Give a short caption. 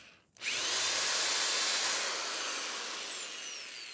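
Electric drill with a 1/8-inch bit drilling out the stamped pins that hold a corner key in an aluminium screen-window frame.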